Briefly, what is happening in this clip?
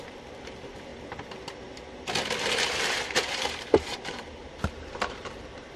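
Paper fast-food bag crinkling and rustling as fries are shaken out of it onto a paper plate, with several sharp knocks and taps on the counter.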